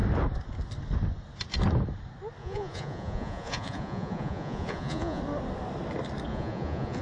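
Wind buffeting the microphone of a camera fixed to a SlingShot reverse-bungee ride capsule as it swings through the air, as a loud rushing rumble. Scattered sharp clicks and a few short, faint voice sounds run through it.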